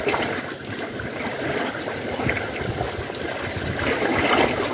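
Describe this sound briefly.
Sea water lapping and sloshing against the concrete base of a breakwater, over an uneven low rumble of wind on the microphone.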